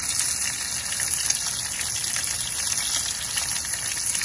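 Ahi tuna steaks searing in hot oil in a cast iron skillet: a steady sizzle with fine crackling.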